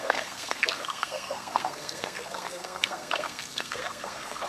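Small irregular water splashes and trickling around a canoe, a paddle dipping and dripping.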